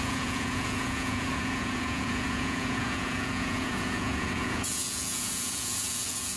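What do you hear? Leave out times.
Machinery running steadily with a constant hum.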